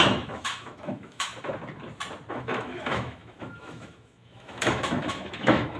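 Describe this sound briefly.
Plastic casing of a Carrier wall-mounted split air conditioner's indoor unit being handled and pried off: a run of irregular clicks, knocks and rattles.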